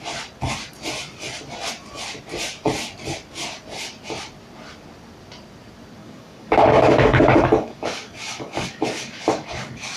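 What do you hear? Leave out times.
Hands kneading softened butter and coconut flakes in a plastic bowl.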